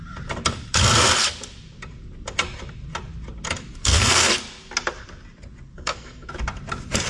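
Cordless power driver run in short bursts to back a screw out of a sheet-metal chassis: one run about a second in, another about four seconds in, and a cluster of shorter runs near the end. Small metallic clicks and clatters of the chassis being handled come in between.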